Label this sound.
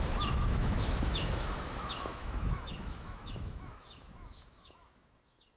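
bird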